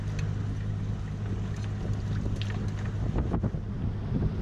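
A boat's engine running steadily as a low hum, with wind on the microphone and scattered light clicks and knocks.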